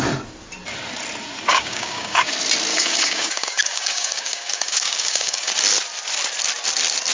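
Knife blade scraping and chipping hardened, foamed-up Gorilla Glue off the glued cracks of a terracotta pot: a run of irregular, quick scratches and small clicks.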